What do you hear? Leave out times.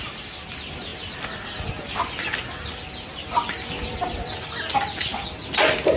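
A flock of country chickens, Kadaknath and Aseel breeds, clucking in a shed.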